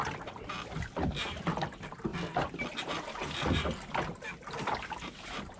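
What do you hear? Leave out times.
Small open boat on choppy water: water slapping against the pirogue's hull, wind buffeting the microphone, and irregular knocks.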